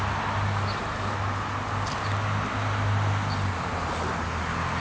Soundscapes > Urban
Urban Spring avenue - Washington, DC
Stereo recording of a busy avenue through Washington, DC at midday. Traffic, scooters, mopeds, trucks, birds.
city, noise, ambience, spring, urban, field-recording, traffic, soundscape, scooter, ambient, street, car, moped, cars, birds